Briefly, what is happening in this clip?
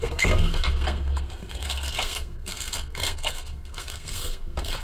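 A cardboard trading-card hobby box being opened and its wrapped card packs pulled out and handled: irregular rustling and scraping.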